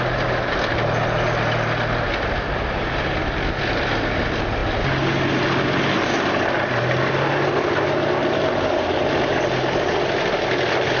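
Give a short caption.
T-55 tank's V-12 diesel engine running as the tank drives, a loud, steady, deep engine sound.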